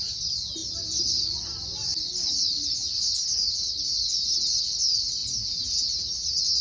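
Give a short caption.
A dense chorus of many small birds chirping together, a steady mass of short, high, falling chirps, over a low rumble.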